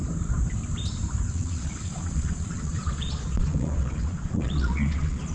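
Lakeside outdoor ambience: a steady high insect drone with short rising bird chirps every second or so over a low background hiss. There is one sharp click about three and a half seconds in.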